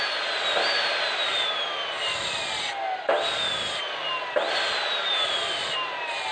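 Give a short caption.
Bosch cut-off saw running with a steel rod ground against its abrasive wheel to sharpen a point.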